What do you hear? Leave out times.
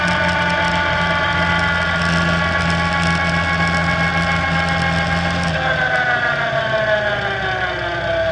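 Quad bike (ATV) engine running while riding, heard from on board, its pitch rising and falling with the throttle.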